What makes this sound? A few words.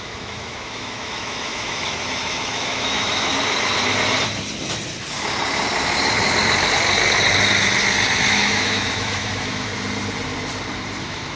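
truck engine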